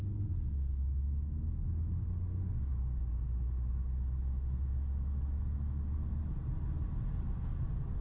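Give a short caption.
Car driving along a road: a steady low rumble of engine and tyre noise, heard from inside the cabin.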